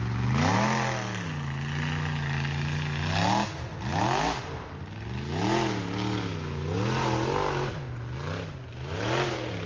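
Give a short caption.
Race off-road buggy engine revving hard and dropping back, over and over, as the throttle is worked.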